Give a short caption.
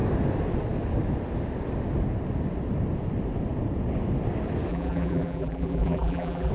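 Ocean surf surging and washing over a rock ledge, with strong wind buffeting the microphone; a steady, loud wash without distinct breaks.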